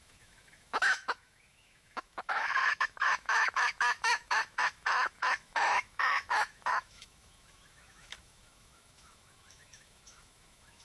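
Female junglefowl cackling in heat, a hen's mating call that draws a cock. Two short loud calls, then about a second later a fast run of about fifteen clucks, some three a second, lasting around four and a half seconds.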